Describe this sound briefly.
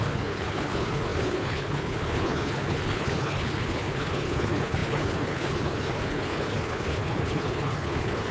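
Steady rushing of surging floodwater with a low rumble underneath, even throughout.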